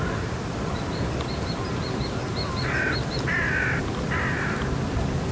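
A crow cawing three times in quick succession, harsh calls about two and a half seconds in, with a small bird's high, thin chirps repeating about three times a second before and under them.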